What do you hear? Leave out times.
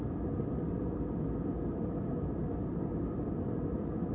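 Steady low cabin rumble of an Airbus A320 in flight, the noise of its CFM56 engines and the airflow over the fuselage.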